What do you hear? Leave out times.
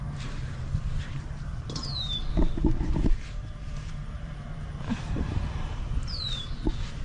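Tomato leaves and stems rustling as cherry tomatoes are picked by hand from a caged plant, with a few sharp knocks.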